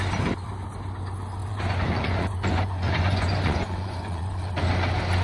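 Heavy diesel engine running steadily, with a harsh noise that cuts in and out several times over it.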